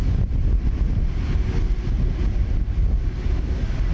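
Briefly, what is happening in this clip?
Street traffic noise with heavy wind buffeting the microphone.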